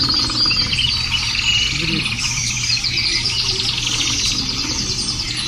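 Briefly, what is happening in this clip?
Birdsong.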